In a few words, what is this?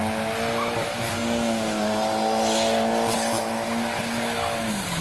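car engine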